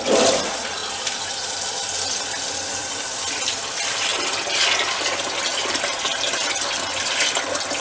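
Cold water running from a kitchen mixer tap into a stainless steel pot of drained white beans, a steady pouring stream after the tap is opened at the start. This is the beans being covered with fresh cold water after their first boil.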